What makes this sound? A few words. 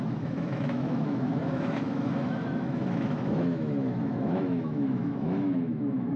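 motorcycle engine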